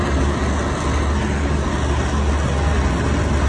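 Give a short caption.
Gas torch flame burning steadily, a continuous rushing hiss with a low hum beneath it.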